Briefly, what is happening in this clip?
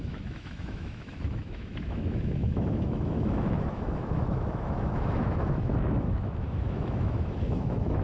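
Wind noise on an action camera's microphone as a mountain bike runs down a dirt trail.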